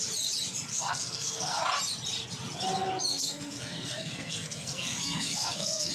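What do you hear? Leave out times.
A flock of budgerigars chattering and warbling without a break, a dense high twittering, with a few louder, lower calls breaking through now and then.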